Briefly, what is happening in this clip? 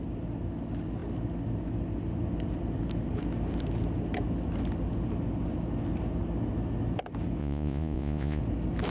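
Car engine running, heard as a steady low hum, with the camera being handled.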